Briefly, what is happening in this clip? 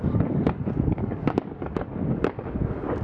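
Aerial fireworks display: shells bursting in quick succession, a dense, continuous run of sharp bangs and crackles.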